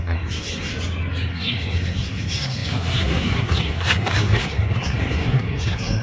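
Small birds chirping faintly over a steady low outdoor hum, with a few brief light knocks and rustles from the handheld camera about halfway through.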